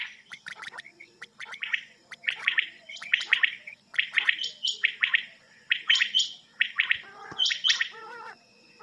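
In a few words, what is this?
quail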